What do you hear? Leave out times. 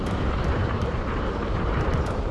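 Mountain bike rolling fast down a dirt trail: a steady rumble of tyres on the ground mixed with wind buffeting the microphone, with scattered small clicks and rattles.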